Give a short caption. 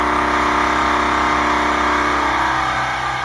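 Irving Vincent 1300cc V-twin engine running loud on an engine dynamometer, held at a steady speed.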